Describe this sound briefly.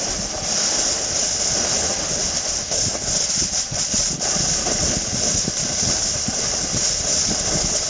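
Snowboard sliding over snow, heard from a camera on the board: a steady hiss of the base and edges on the snow over a low rumble.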